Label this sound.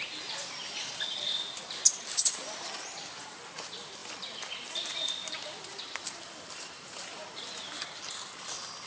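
outdoor ambience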